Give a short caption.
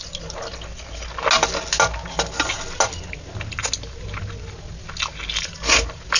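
Close-up eating sounds: a person chewing and eating water-soaked rice and egg omelette by hand.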